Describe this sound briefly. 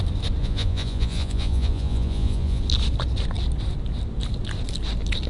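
Badger cub scratching and brushing against the trail camera right at the microphone.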